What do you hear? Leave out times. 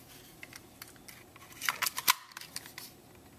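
Scattered small plastic clicks and ticks from handling a power window master switch and its wiring connectors.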